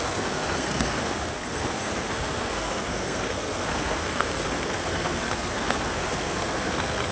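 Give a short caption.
Steady rain falling, a continuous even hiss of water.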